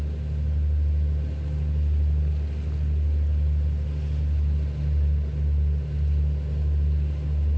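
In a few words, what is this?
boat engine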